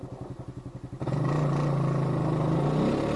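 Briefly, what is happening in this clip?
Honda FourTrax Rancher 400 AT ATV engine revving under load as it pushes snow with a front plow.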